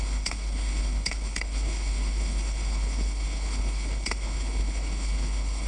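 Four sharp computer mouse clicks over a steady low electrical hum and faint hiss: a single click, a quick double-click about a second in, and one more click about four seconds in.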